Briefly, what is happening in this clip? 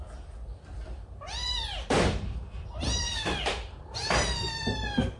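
Young kitten crying for its mother cat: four high-pitched meows.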